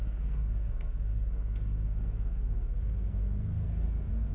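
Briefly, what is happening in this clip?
Alexander Dennis Enviro400 MMC double-decker bus on the move, heard from the upper deck: a loud, steady low engine and road rumble.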